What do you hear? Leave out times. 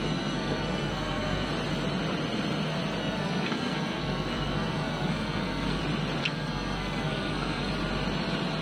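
JCB backhoe loader's diesel engine running steadily under load while the backhoe digs, with a steady, slightly wavering whine over the engine noise.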